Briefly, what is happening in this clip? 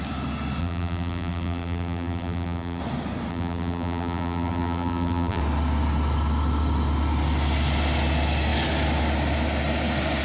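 Heavy diesel engines of asphalt-paving machinery running steadily.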